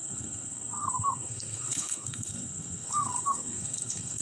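A bird calls faintly outdoors, a short call repeated about every two seconds, over a steady high whine. About two seconds in come two sharp snaps as vegetable stems are picked by hand.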